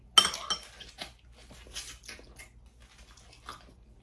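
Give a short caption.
A metal fork clinking against glass bowls of seafood boil in a string of separate sharp clicks, with softer chewing and food-handling sounds between them.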